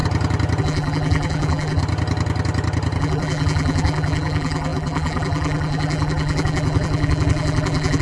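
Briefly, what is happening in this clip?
24 hp Honda V-twin engine of a Wacker Neuson RD12 vibratory roller idling low and steady through a straight-pipe exhaust, just after a cold start without choke, heard right at the exhaust outlet.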